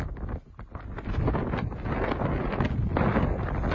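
Wind blowing hard across the phone's microphone: a gusty, low rumbling buffet that eases briefly near the start and then builds again.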